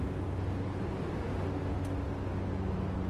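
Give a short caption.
Power plant diesel generators running, heard as a loud, steady drone with a constant low hum.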